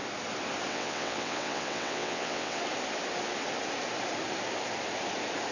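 Heavy rain pouring steadily onto a gravel yard and open ground, an even rushing hiss.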